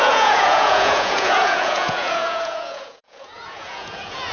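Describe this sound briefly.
Football stadium crowd: many voices shouting and chanting together over the match.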